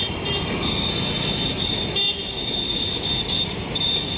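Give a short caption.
Busy street traffic noise, with a high-pitched vehicle horn tooting on and off.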